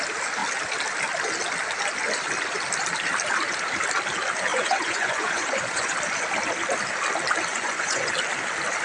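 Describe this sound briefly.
Shallow rocky river flowing and splashing over stones, a steady rushing and rippling of water.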